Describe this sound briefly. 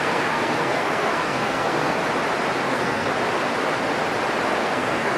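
Steady rain, a constant even hiss that does not change.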